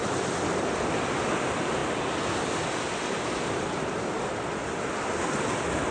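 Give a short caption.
Sea surf breaking and washing up a sandy shore.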